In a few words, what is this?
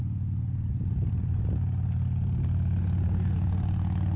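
engine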